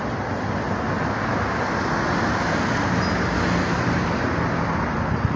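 Road traffic noise, a steady hiss that swells a little in the middle as a vehicle passes.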